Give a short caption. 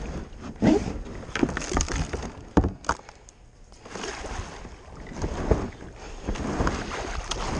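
Kayak paddling: irregular splashes of the paddle blades dipping into the water and water washing along the plastic hull.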